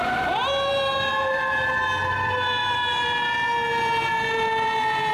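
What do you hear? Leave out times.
Fire apparatus sirens wailing.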